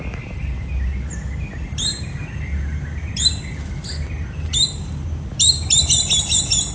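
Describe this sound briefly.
Parrots in a mango tree giving short, harsh calls.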